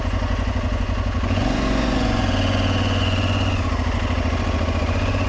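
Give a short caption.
Aprilia Tuareg 660's parallel-twin engine running steadily on the move.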